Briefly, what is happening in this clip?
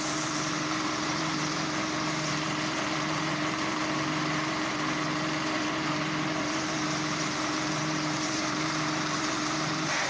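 Small single-cylinder diesel engine running steadily, driving a grass-chopper rotor, with a regular pulsing throb.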